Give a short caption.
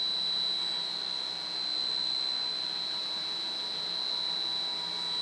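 Fully automatic tortilla machine running.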